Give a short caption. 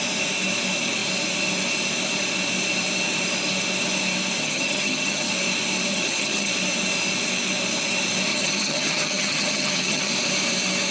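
Steady whirring hiss with a few faint steady hum tones underneath.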